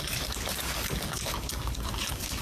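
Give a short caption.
Golden snub-nosed monkey chewing orange segments: faint, scattered wet clicks and smacks of its mouth, over a low steady rumble.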